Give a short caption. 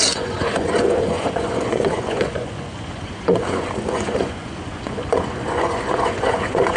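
A wooden spoon stirring wet sugar in a metal pot, with rapid gritty scraping strokes as the undissolved grains rub the pot.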